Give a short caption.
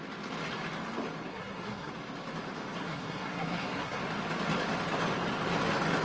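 Diesel locomotive hauling a passenger train drawing nearer and passing close by.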